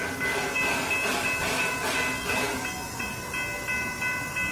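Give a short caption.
Railroad crossing bell ringing in quick, even repeated strikes, its tones held without a break, while a train passes.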